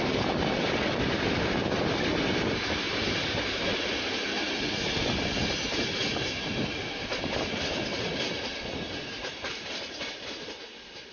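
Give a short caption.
Czech Railways (České dráhy) passenger coaches rolling past, their wheels clicking over rail joints. The rolling noise fades steadily as the train moves away.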